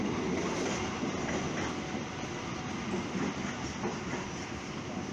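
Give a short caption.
Local passenger train running over the rails, heard from an open carriage doorway.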